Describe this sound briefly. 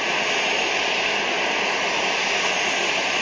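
Twin jet engines of a Swissair Airbus airliner at taxi power as it rolls past, a steady hiss and whine with a thin high tone.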